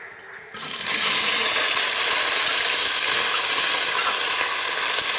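Hot oil sizzling loudly and steadily in an iron wok as chicken wings fry. The sizzling starts suddenly about half a second in.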